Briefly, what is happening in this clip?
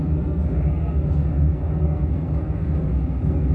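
Passenger train running at speed, heard from inside the carriage: a steady low rumble and drone of the train on the track.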